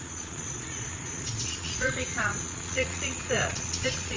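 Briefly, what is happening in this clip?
Insects droning steadily at a high pitch.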